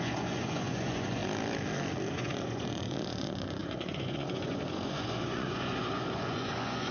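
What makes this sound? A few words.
motorcycle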